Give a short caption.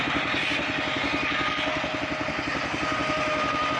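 Engine-driven mobile circular sawmill ripping waru wood boards into roof battens: the engine runs steadily under the noisy hiss of the large blade cutting through the wood.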